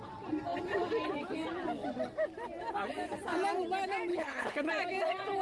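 Several people talking at once close by: overlapping chatter, with no single voice standing out.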